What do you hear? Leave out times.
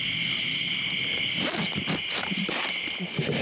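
Night insect chorus: a steady, high-pitched drone.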